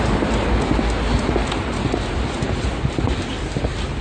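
Footsteps of a person and a leashed dog on wet pavement: a quick, uneven tapping, a few steps a second.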